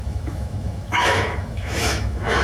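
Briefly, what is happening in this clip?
A man breathing hard in short, forceful breaths as he strains through a set of bicep curls, with three louder exhales.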